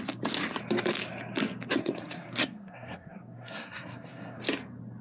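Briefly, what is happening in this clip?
Sticky glue slime being mixed and worked by hand as more activator goes in: wet tearing, smacking and squishing noises with sharp clicks and knocks.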